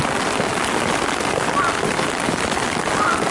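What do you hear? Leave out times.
Steady rain falling and pattering on stone paving and gravel: an even hiss of many fine drops that doesn't let up.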